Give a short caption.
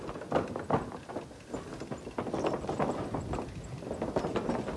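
Bicycle wheels rolling over the boards of a wooden plank bridge, giving a dense, irregular clatter of knocks and rattles.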